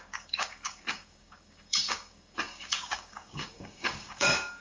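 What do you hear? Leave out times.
Close-up eating sounds of a dongpo pork rice bowl: chewing with small clicks, and a metal spoon clinking and scraping against a ceramic bowl.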